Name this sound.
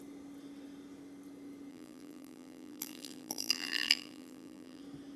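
fork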